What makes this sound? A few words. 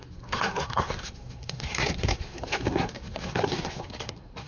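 wrapping paper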